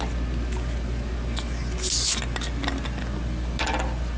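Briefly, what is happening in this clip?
Plastic bottle of carbonated peach Coke being unscrewed: a few small clicks.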